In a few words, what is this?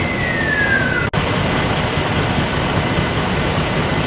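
siren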